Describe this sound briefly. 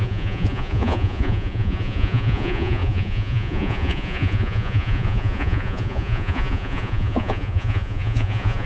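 Wind buffeting the microphone of a GoPro on a moving mountain bike, with a steady low rumble and frequent small crackles and clicks from the tyres on the trail and the bike rattling.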